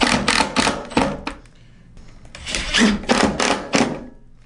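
Screw gun with a hex nut driver driving sharp-pointed, EPDM-washer hex-head screws through a metal roof panel's pipe-boot flange into the wood deck below. It comes in two bursts of rapid clicking, each about a second and a half long.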